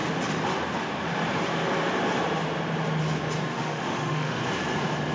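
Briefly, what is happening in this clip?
East Midlands Trains Class 222 Meridian diesel multiple unit pulling out and passing close by, its underfloor diesel engines running under power with a steady low drone over the rumble of the moving train.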